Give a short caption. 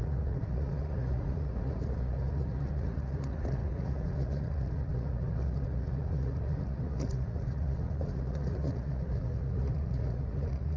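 Steady wind rush and buffeting on a GoPro Hero 6 Black's microphone, with tyre and road noise, from a road bike ridden at race speed.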